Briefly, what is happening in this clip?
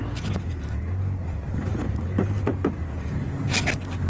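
Side-by-side UTV engine running steadily at low revs while crawling over a rough mud trail.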